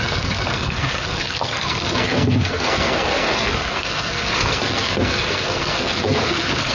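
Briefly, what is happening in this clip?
Water trickling and pouring steadily, with a few short low thumps.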